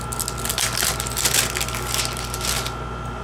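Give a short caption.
Cosmetics packaging being handled and unwrapped.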